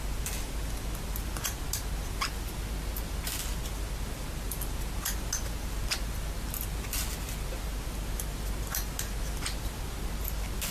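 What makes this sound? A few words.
lead-forming tool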